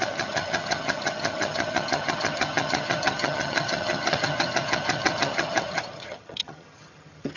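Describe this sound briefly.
Singer Professional straight-stitch sewing machine stitching through fabric in two runs.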